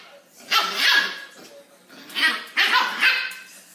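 A Shiba Inu puppy barking at an older dog in play: a string of short barks in quick groups.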